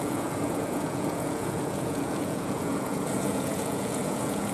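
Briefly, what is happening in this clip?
Micro eels and lemongrass frying in a wok over a portable gas stove: steady sizzling with the burner's rumble underneath, and a wooden spatula stirring through the pan.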